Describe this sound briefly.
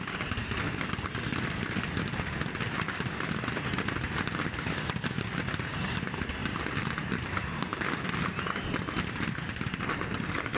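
Aerial fireworks display bursting without a break: a dense, rapid barrage of overlapping bangs and crackles at an even, loud level.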